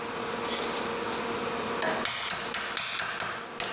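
Hammer tapping a small steel repair plate against the rear spring hanger on a Jeep frame to seat it: a quick run of sharp metallic strikes, about four a second, starting about halfway in.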